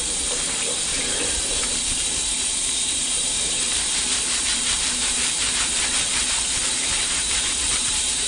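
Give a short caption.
Water running steadily from a shower, a constant spray with no change in level.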